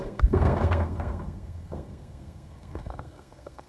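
A sharp knock about half a second in, followed by a rumbling scuffle that fades over a second or so, then a few faint clicks.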